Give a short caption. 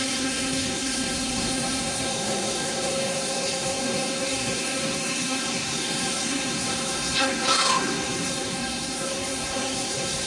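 KOMO XL 524 CNC router spindle running steadily as it machines an aluminium extrusion, a steady whine throughout.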